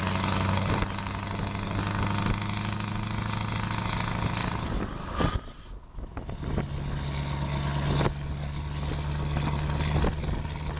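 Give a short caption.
Scania R580's V8 diesel engine, heard from the cab, pulling the truck along the road.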